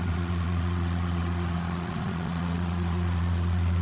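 A motor engine running steadily with a low hum, growing a little louder near the end.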